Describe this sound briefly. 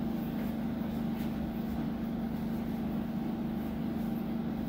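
Steady low mechanical hum from a running motor or fan, unchanging throughout.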